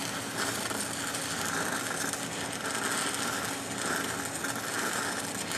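Stick-welding arc from an E6010 electrode on steel pipe, running a third 6010 pass: a steady, harsh crackle and sizzle with spatter. The arc breaks off abruptly at the end.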